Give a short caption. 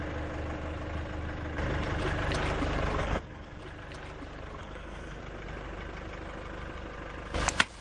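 Car engine idling while a tyre rolls over and crushes objects.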